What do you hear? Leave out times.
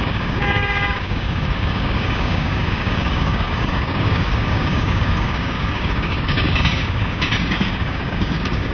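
Steady rushing wind and road rumble from a car driving alongside a moving passenger train.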